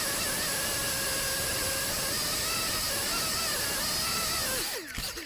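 FPV racing quadcopter's motors and propellers whining at high throttle, their pitch wavering slightly. About five seconds in the quad crashes into brush: the whine breaks up with clattering, then the motors wind down and stop.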